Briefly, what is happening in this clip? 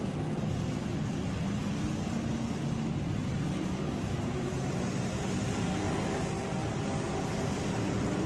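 Engines of many demolition derby pickup trucks running and revving at once, a loud, steady din that echoes around a large indoor arena.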